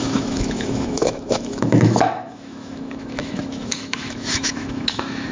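Hard plastic shell of a Magic 8 Ball being opened by hand: a run of sharp clicks and knocks, loudest about one and a half seconds in, as the halves are worked apart and set down on a wooden table, followed by a few softer taps.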